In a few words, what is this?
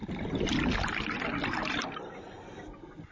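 scuba regulator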